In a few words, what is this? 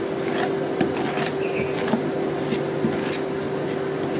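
spatula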